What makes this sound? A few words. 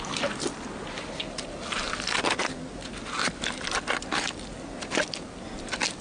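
digging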